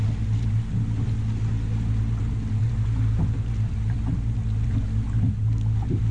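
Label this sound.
trolling motor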